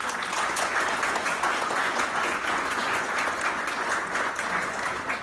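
Audience applauding, breaking out suddenly and easing off slightly near the end.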